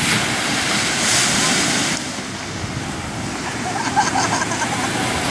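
Small surf washing onto a sandy beach in a steady rush, one wash swelling louder for about two seconds near the start, with wind buffeting the microphone.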